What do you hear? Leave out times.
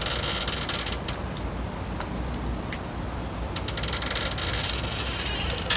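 Rustling and handling noise in several short bursts, with a few sharp clicks, as the seatbelt strap of a power wheelchair is worked by hand.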